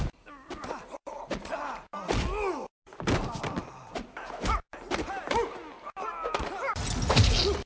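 Border collies play-fighting, with a quick run of growls and yelps that rise and fall in pitch, mixed with sharp thwacks and thumps. The sound cuts off abruptly into silence several times.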